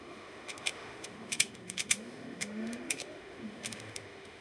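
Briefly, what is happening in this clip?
A 3x3 Rubik's cube being turned by hand: quick, irregular plastic clicks and clacks as its layers are twisted, in rapid runs with short pauses.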